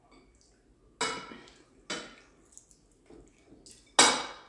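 Metal cutlery clinking against ceramic dinner plates: three sharp clatters, the last and loudest near the end.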